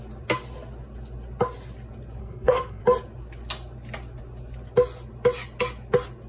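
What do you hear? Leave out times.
Spatula knocking and scraping against a nonstick frying pan as sautéed greens are pushed out onto a plate: about a dozen sharp knocks, each with a brief ring, after a faint sizzle dies away.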